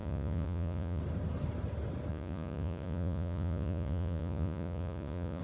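Steady low background hum with a few faint light ticks of metal knitting needles as wool is knitted.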